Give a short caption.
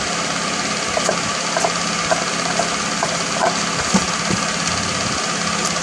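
Used oil draining in a stream from the oil pan of a Chevrolet 350 V8 into a drain pan, over a steady low hum.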